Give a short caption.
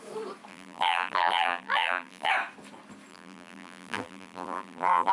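Puppies barking and yipping in play, with short high-pitched barks.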